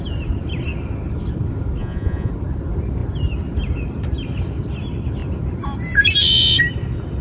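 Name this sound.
red-winged blackbird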